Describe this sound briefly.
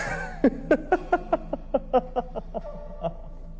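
A man laughing.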